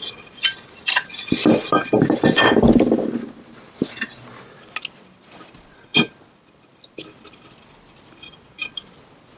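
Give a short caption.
Metal clinks, taps and knocks from the cast aluminium crankcase halves of a McCulloch 99 chainsaw being handled, taken apart and set down on a wooden workbench.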